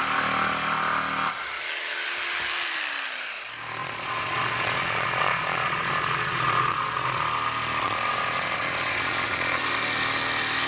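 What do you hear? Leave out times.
Corded electric jigsaw cutting along a marked line through an old weathered wooden board, its motor running steadily with the blade sawing through the wood.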